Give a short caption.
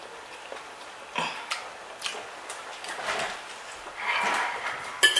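Soft eating sounds: scattered light mouth clicks and smacks while seafood boil is being chewed.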